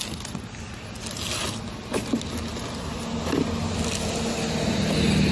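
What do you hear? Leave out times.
Plastic water bottles being pulled from a shrink-wrapped case and set down on a table, with crinkling and a few sharp knocks.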